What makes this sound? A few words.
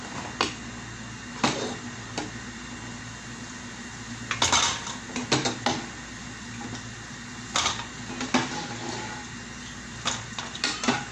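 spoon and pan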